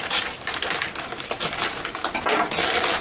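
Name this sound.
plastic packaging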